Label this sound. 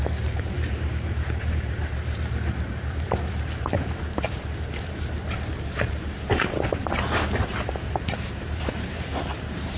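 footsteps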